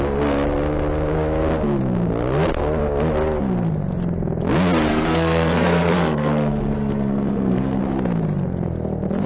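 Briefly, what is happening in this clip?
Motocross dirt bike engine, heard from a helmet camera, revving up and falling back again and again as the rider works the throttle and gears around the track, with several stretches of loud rushing noise.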